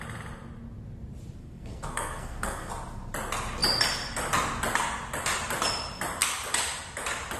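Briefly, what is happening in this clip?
Table tennis rally: the celluloid ball clicking in quick succession off the rackets and the table, in a room that echoes.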